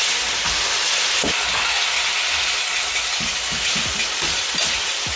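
Bok choy sautéing in hot oil with garlic and onion, a steady sizzle, with a string of short knocks and scrapes as a utensil stirs it against the pan, more of them in the second half.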